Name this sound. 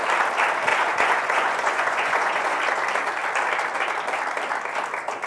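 applause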